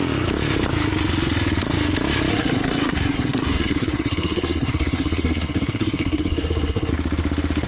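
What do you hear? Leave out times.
Yamaha Raptor ATV's single-cylinder four-stroke engine revving up and down repeatedly as the quad is spun and slid in loose dirt.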